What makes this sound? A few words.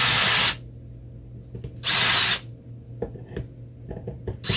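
cordless drill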